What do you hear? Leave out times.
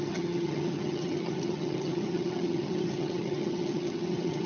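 Jet airliner's engines at idle, heard inside the cabin while taxiing: a steady hum with one strong held mid-pitched tone, no spool-up. Faint light ticks sit over it.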